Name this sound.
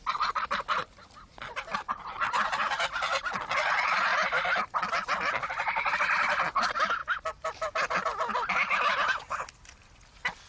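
goose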